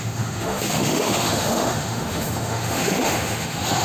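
Small sea waves lapping and washing up on a sandy shore, swelling about a second in and again near three seconds, with some wind on the microphone.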